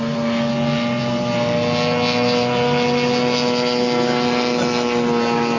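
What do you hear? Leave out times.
Gasoline-engined radio-controlled Pitts Special model biplane in flight, its engine and propeller giving a steady drone whose pitch wavers slightly.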